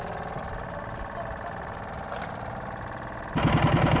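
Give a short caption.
Small stern-mounted engine of a wooden fishing boat running under way, with a fast, even pulsing beat.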